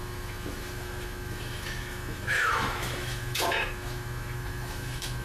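Steady electrical hum in the workshop, with a short scrape falling in pitch about two and a half seconds in and a sharp knock a second later as parts of a disassembled Packard V8 engine are handled.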